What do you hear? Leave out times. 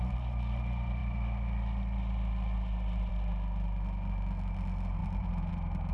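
Honda Shadow cruiser's V-twin engine idling at a stop.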